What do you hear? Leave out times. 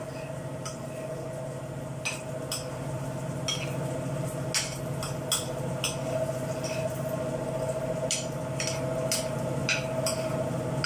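Metal spoon clinking and scraping in a small frying pan as fox nuts (makhana) and cashews are stirred while roasting, giving irregular sharp clicks over a steady hum.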